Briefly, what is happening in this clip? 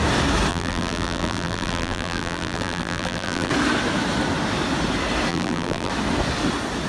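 Passing train: a steady rumble and rattle with faint high wheel squeal sliding in and out.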